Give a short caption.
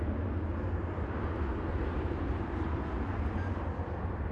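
Airbus A350-1000's twin Rolls-Royce Trent XWB-97 turbofans running at taxi power, a steady jet rumble heard from outside the airfield.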